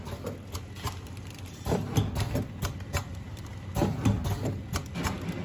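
Automatic powder sachet packing machine running: a steady low motor hum under a clatter of knocks and clicks that comes in louder bursts about every two seconds, one per sachet at its set speed of 30 packs a minute.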